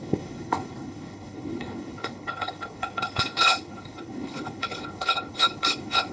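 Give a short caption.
Small steel parts being handled.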